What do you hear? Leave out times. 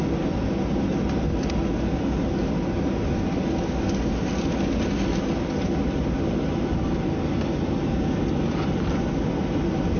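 Cabin noise of a Boeing 737-800 taxiing, heard beside its left-hand CFM56-7B engine: a steady low rumble with a faint steady whine from the engine at taxi power.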